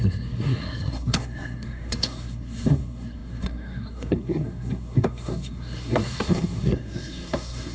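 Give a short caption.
Hands working in the tight space under a dishwasher, screwing in the water inlet valve fitting: irregular rubbing and scraping with many small clicks and knocks of metal and plastic parts, over a steady low hum.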